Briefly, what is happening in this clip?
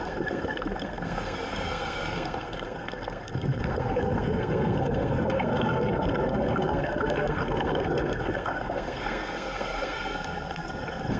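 Scuba diver breathing through a regulator underwater.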